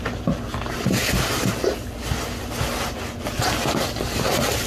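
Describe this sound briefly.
Hands rummaging in a cardboard box of bubble-wrapped Funko Soda cans: plastic wrap rustling, with scattered light knocks and taps as the packages are handled.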